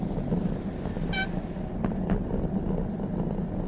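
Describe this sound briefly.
Wind and road noise on a bicycle-mounted camera riding in traffic: a steady low rumble with a few knocks.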